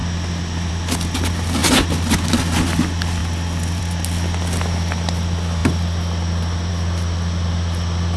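Knocks and watery splashes from a small rowing canoe and its oars, a quick cluster about two seconds in and a few lighter clicks after, over a steady low hum.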